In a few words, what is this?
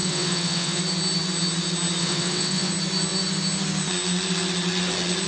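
drone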